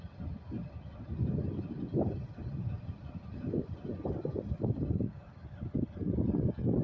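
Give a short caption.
A CSX SD70ACU diesel-electric locomotive, with an EMD two-stroke diesel, running with a deep steady rumble as it moves slowly past.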